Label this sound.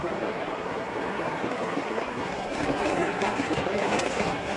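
river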